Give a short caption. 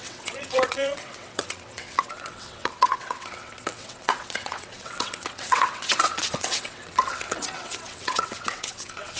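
Pickleball paddles striking a hard plastic ball in doubles rallies: a long run of sharp pops at irregular spacing, with voices murmuring behind.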